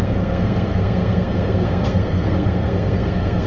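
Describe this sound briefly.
Cabin of a city bus with its drive running: a steady low drone with road noise.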